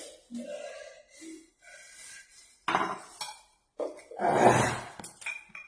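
Chopsticks and plates clinking on a tabletop: several separate knocks and rattles, the loudest about two and a half and four and a half seconds in.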